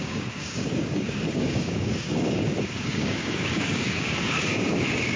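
Wind buffeting the microphone of a phone carried on a fast-moving bicycle: a loud, unsteady rushing rumble.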